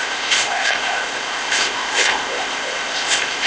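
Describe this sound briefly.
Trading cards being flicked and slid one after another in gloved hands.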